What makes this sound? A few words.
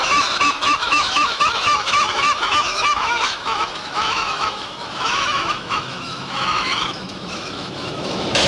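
chicken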